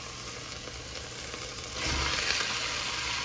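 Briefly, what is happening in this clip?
Salmon pieces, sliced onion and sweet pepper sizzling in hot oil in a metal pot.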